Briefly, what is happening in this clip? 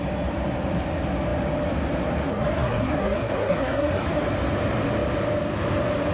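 Electric locomotive approaching along the track: a steady rumble of wheels on rail and running gear, with a held whine, growing steadily louder as it nears.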